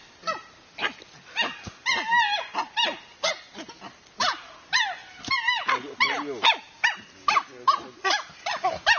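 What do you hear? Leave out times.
Several chimpanzees calling over food.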